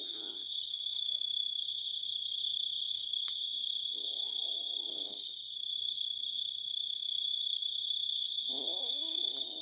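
Night insects calling. A steady high trill runs with a faster pulsed chirp above it, about five pulses a second.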